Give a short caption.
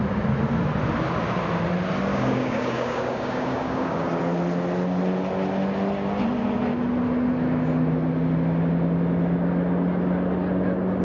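Two cars accelerating hard down a drag strip, their engine notes climbing and stepping back down as they shift up through the gears.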